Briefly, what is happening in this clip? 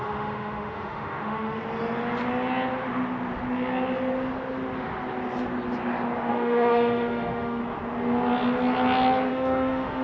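An engine humming steadily.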